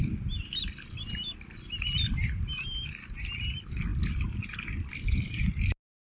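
Small birds chirping over and over in short, quick calls that bend up and down in pitch, over an uneven low rumble; all the sound cuts off suddenly about five and a half seconds in.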